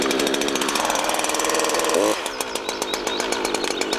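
Husqvarna two-stroke chainsaw running fast with the throttle set halfway after starting. A little past two seconds in, the throttle is hit once: the revs rise briefly, then drop to a lower, steady idle.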